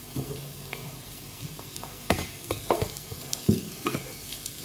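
Wooden spatula stirring mashed potato into fried onions in a non-stick frying pan, over a faint sizzle of hot oil. From about two seconds in, the spatula scrapes and knocks against the pan several times.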